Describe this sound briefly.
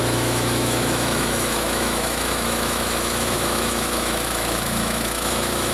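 Multi-purpose chopper-shredder-grinder machine running steadily under load, a continuous mechanical drone with a hiss of material being ground through its blades. Its low hum dips briefly a few times.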